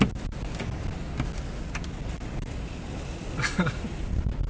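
Wind buffeting the microphone in a steady low rumble, with a few knocks, the sharpest one just after the start.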